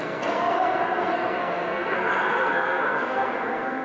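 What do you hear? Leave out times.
Echoing sports-hall ambience: a murmur of distant voices with a few faint sharp pops of badminton rackets hitting shuttlecocks on other courts.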